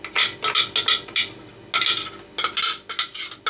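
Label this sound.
blender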